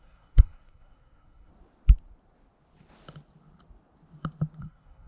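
Two loud, close thumps about a second and a half apart, then a soft swish and a quick run of lighter clicks near the end.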